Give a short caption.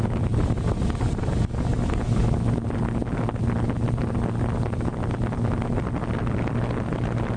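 Blade 350 QX quadcopter's motors and propellers running in flight, a steady hum heard from the camera mounted on the aircraft, with propeller wash rushing over the microphone.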